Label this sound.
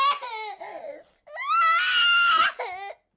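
baby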